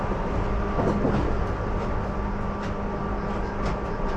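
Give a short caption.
Running noise inside a JR Kyushu 811 series electric train, the type with external-fan traction motors.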